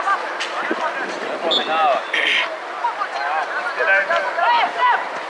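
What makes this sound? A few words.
voices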